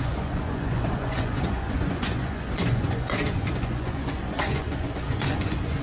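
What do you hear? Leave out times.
A butcher's meat cleaver chopping into a hanging mutton carcass: about ten sharp, irregularly spaced chops.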